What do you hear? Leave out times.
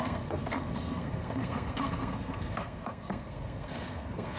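Scattered sharp clicks and knocks of hard objects being handled, irregular.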